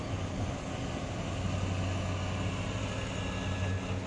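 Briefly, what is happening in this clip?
Large Komatsu hydraulic mining excavator working beside a loaded dump truck: a steady deep diesel engine drone under a continuous rattling, clattering noise.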